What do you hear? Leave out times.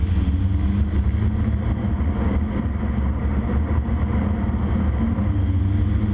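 Two-stroke engine of a CFM Shadow microlight running loudly in flight, its note wavering up and down several times rather than holding steady. This is an intermittent power loss: a broken-away condenser was bouncing on the engine, so the engine kept power only while the condenser touched it and earthed.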